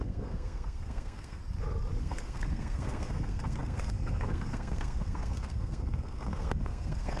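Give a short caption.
Orbea Rallon full-suspension mountain bike descending a rough forest dirt trail at speed: a steady rumble of wind on a helmet camera's microphone and tyres on dirt, with many knocks and rattles of the bike over roots and rocks.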